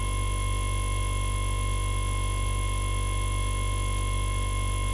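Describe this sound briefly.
Steady, quiet low hum with faint high steady tones, with no starting, stopping or change in it.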